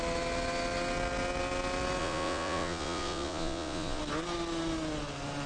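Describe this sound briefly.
Benelli 302S's parallel-twin engine running hard under acceleration.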